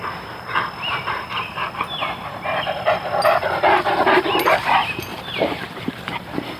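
A large dog panting close by, with soft irregular scuffs and a few brief high chirps.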